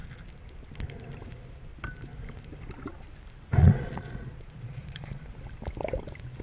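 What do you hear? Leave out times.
Water sloshing and splashing close to the microphone, with irregular louder splashes over a low churning rumble.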